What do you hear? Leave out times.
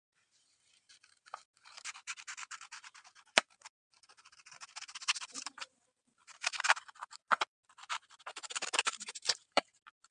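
Scissors snipping through thin paper.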